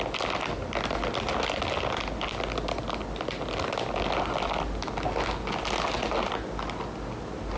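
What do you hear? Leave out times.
Crinkling and rustling of paper or plastic packaging handled close to the microphone, in irregular crackly bursts that pause briefly a couple of times.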